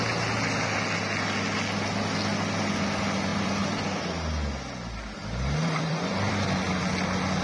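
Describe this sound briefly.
Mini pickup truck engine running hard at high, steady revs as the truck pulls through deep mud.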